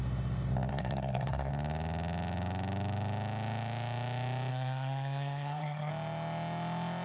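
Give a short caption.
Supercharged Subaru BRZ's flat-four boxer engine running on a chassis dyno in a long full-throttle pull.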